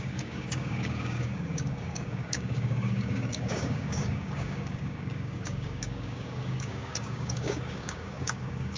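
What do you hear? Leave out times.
A person eating by hand.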